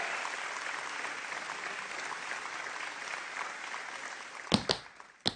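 Audience applause dying away over several seconds. About four and a half seconds in, a run of sharp, separate taps begins, a few a second.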